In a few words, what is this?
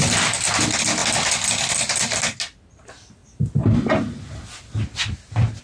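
toy helicopter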